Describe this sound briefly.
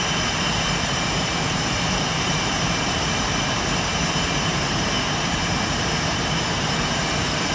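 Blue Angels F/A-18 Hornet jet engines running at ground idle: a steady, loud whine with a high tone over a low rumble, unchanging throughout.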